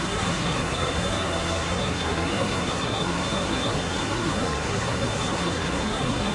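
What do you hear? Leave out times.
Loud, steady machinery noise of a container ship's engine room.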